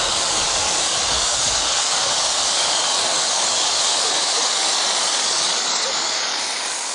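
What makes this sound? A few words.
steam locomotive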